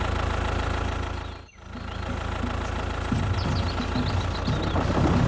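Tractor engine running steadily at a low chug. It cuts out sharply just under one and a half seconds in and then comes back.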